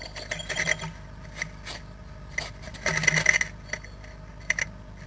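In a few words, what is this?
bird nest building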